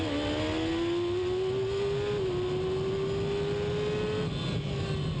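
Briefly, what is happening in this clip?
Shortcar racing car's engine at race speed, heard from its open cockpit: the pitch climbs through each gear with several sudden drops at upshifts, and falls and recovers where it eases off for corners, over steady wind and road noise.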